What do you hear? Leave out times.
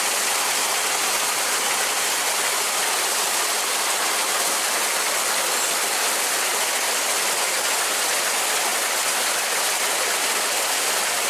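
Rostselmash Vector 420 combine harvester running steadily while cutting and threshing grain: an even, loud mechanical noise with a faint low engine hum underneath.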